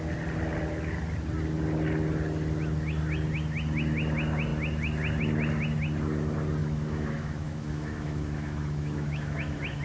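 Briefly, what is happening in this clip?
A steady low engine hum runs throughout.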